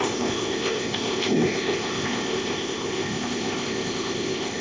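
Industrial sewing machine running with a steady motor hum, with one brief knock about one and a half seconds in.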